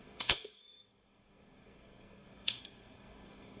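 An AP50 three-pole automatic circuit breaker tripping on its electromagnetic (instantaneous) release under a 500 A test current: a loud, sharp double snap about half a second in, then a single fainter click a couple of seconds later. The trip is instantaneous, about 11 ms, as the magnetic release should be.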